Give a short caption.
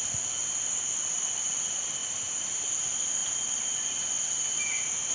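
Steady, high-pitched drone of a tropical forest insect chorus, with short chirping notes repeated in several bouts over it.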